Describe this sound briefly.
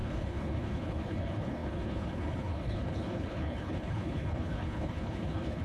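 Steady cabin noise inside a Bombardier Challenger 350 business jet in flight: a constant rush of airflow and the drone of its twin turbofan engines, with a steady hum running through it.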